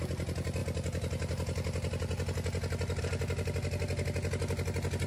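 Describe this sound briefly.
Small engine running steadily, driving a feed mincing machine that grinds fish feed.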